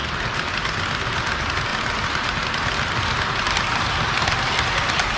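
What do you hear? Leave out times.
HO-gauge model trains running, a red KiHa 40 series railcar model and a train of tank wagons: a steady, even rattle of small metal wheels on the track with motor hum.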